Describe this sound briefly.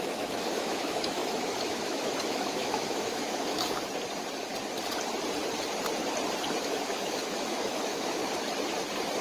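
Shallow rocky stream flowing steadily over stones in a continuous rush of water, with a few faint clicks here and there.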